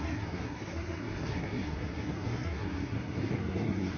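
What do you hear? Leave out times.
Freight wagons of a long goods train rolling past at close range: a steady, heavy rumble of steel wheels on rail, with a few faint knocks from the wheels over the rail joints.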